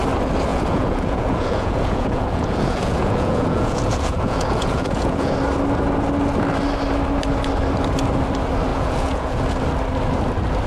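Wind rushing over an action-camera microphone during an e-bike ride, with a steady low hum and rumble underneath and a few faint ticks.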